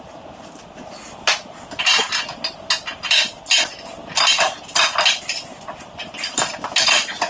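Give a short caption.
Hand tools clinking and knocking against the steel parts of a tractor.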